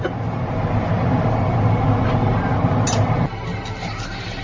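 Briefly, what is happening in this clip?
Heavy cast-iron STAUB cocotte lid set onto the pot.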